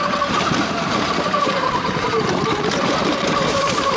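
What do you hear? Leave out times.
Sur-Ron X electric dirt bike riding over rough dirt.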